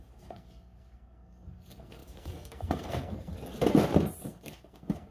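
Handling noise: a quiet moment, then rustling and clattering of objects being moved, loudest about three and a half seconds in, with a sharp click near the end.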